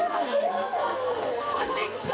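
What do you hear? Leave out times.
Several young women chattering and talking over one another around a table, with no single voice clear.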